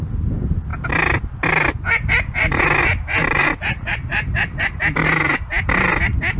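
Geese honking: a rapid run of short honks, about two a second, that stops about six seconds in. Wind rumbles on the microphone underneath.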